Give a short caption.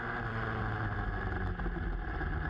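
A Formula Junior racing car's engine, heard from the cockpit at race pace. Its pitch climbs under acceleration and falls away as the car slows for corners, over a constant rush of wind and road noise.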